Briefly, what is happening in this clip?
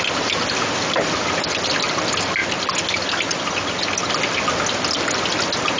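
Steady trickling of water, with many small irregular drips and ticks.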